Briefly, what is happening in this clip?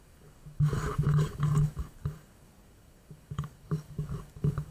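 Handling noise from an action camera turned over in the hand.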